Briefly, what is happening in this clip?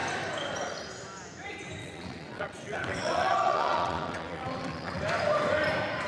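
A basketball being dribbled and bouncing on a hardwood gym floor, with high shoe squeaks and players and spectators calling out, all echoing in a large gym.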